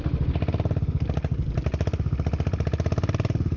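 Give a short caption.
Royal Enfield Classic 500's single-cylinder engine running steadily under way on a dirt track, a low, rapidly pulsing exhaust beat with road noise over it.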